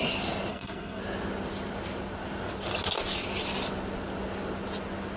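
A fleece blanket rustling as it is draped over a cat, a brief scratchy burst about two and a half seconds in.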